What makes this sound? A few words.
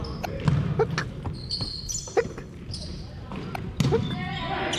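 volleyball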